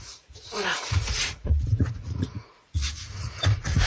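Desk handling noise: a sheet of paper shifted across a cutting mat and hands moving, with a few knocks near the end.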